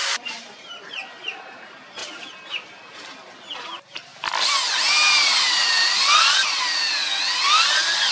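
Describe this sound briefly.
An angle grinder runs briefly on a steel ferrule.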